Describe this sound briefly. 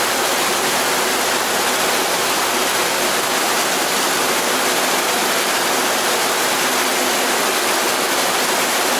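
A waterfall's steady rush of falling water, even and hissy, with little deep rumble.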